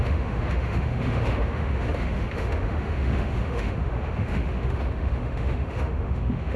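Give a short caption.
Steady wind rumbling on the microphone over choppy water slapping against a floating dock and moored jet skis.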